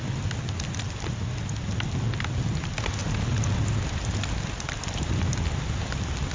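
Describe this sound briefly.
Hailstorm pelting an osprey nest and its camera: a dense hiss of falling hail and rain, peppered with sharp clicks of hailstones striking.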